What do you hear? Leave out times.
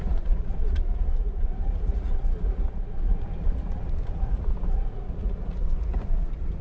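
Truck engine running as the truck crawls along a rough creek bed.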